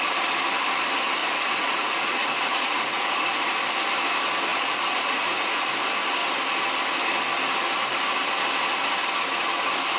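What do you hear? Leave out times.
Metal lathe running steadily with a tool bit spinning in the chuck, milling across a metal block held in a vertical milling attachment on the cross slide.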